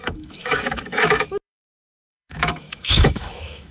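Handling noise as a caught bass is unhooked and lifted: irregular rustling and knocks, broken by about a second of dead silence where the audio drops out, then a short loud rush of noise about three seconds in.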